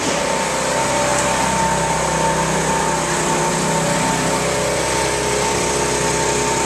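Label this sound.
machine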